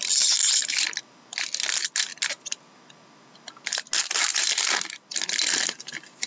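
Foil wrapper of a hockey card pack being torn open and crinkled by hand, in about five short bursts of crackling.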